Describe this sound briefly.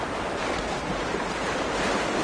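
Wind buffeting the microphone over a choppy sea, with waves washing.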